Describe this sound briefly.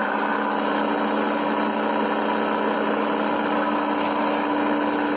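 Scroll saw running and cutting through an MDF board. A steady motor hum whose pitch and loudness shift as the board is fed.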